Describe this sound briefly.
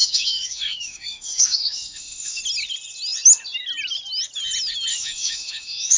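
Cinereous tit (gelatik batu) lure recording: dense, high-pitched chirping and chattering calls.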